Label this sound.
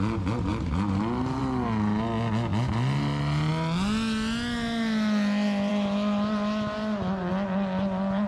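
boat engine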